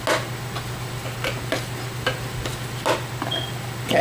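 Magnetic lid of a small gift box snapping shut against its magnet: two sharp clicks about three seconds apart, with lighter clicks and taps on the box between.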